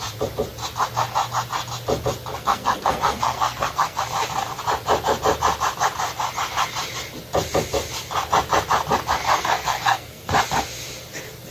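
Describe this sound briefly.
Paintbrush dabbing and scrubbing paint onto a stretched canvas.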